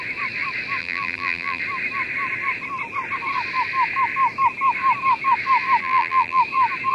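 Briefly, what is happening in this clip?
Frogs calling.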